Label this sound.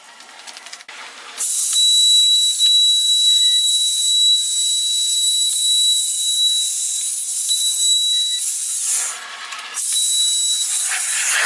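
power tool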